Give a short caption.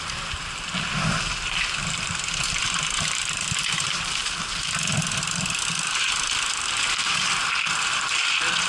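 Mountain bike ridden along a dirt forest trail: steady tyre noise on the dirt, with scattered clicks and rattles from the bike over bumps.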